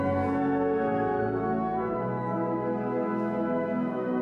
Canesianum Blasmusikkapelle Mariahilf/St. Nikolaus, vogelweide, waltherpark, st. Nikolaus, mariahilf, innsbruck, stadtpotentiale 2017, bird lab, mapping waltherpark realities, kulturverein vogelweide